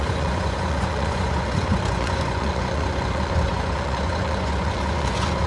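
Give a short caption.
Mack MR rear loader garbage truck's diesel engine idling steadily.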